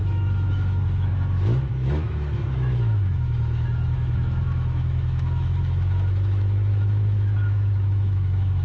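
Car engine running with a steady low drone; about one and a half seconds in its pitch briefly dips and rises, then settles back.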